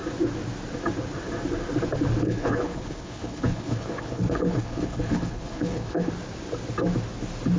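Small boat on open water: irregular muffled knocks and bumps against the hull, one or two a second, as an angler shifts about on deck while playing a fish on a bent rod.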